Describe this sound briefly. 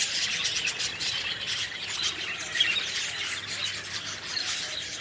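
A mixed roost of cormorants and egrets (herons) calling together in a dense, continuous chatter of many overlapping squawks and chirps.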